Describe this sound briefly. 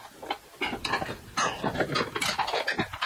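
Wrench and steel bolts being fitted to a motorcycle luggage rack: irregular clicks and light metallic clinks, some ringing briefly.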